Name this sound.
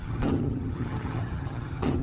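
diesel engine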